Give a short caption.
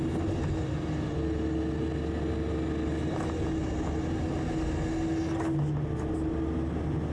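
Caterpillar tracked excavator's diesel engine running steadily with a constant engine and hydraulic tone while the bucket pushes and levels loose soil.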